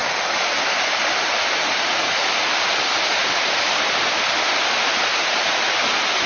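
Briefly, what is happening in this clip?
Waterfall cascading in several streams over large boulders: a steady, even rush of water.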